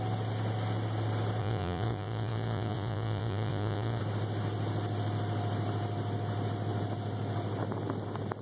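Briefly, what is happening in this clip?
Hacker-Craft mahogany runabout's inboard engine running under way.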